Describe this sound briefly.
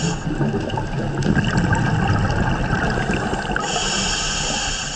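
Scuba diver breathing through a regulator.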